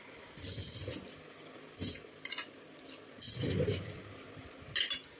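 Metal fork clinking and scraping on a plate while eating, a handful of separate strokes spread over several seconds.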